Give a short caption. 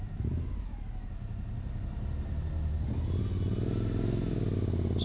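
Suzuki V-Strom motorcycle engine running in town traffic.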